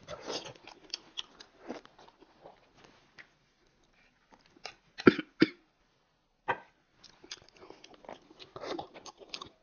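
Close-miked chewing and small clicks of chopsticks while eating boiled dumplings. About five seconds in come a few sharp knocks as chopsticks and a plate clatter while dumplings are pushed from one plate onto another, and one more knock a second later. Chewing and biting follow, picking up near the end.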